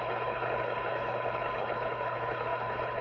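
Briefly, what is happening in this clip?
Harrier CBHQ CB base station receiver's audio output on a weak test signal: a steady 1 kHz test tone buried in receiver hiss. The hiss swells and eases a couple of times as the receive coils are tuned for best sensitivity.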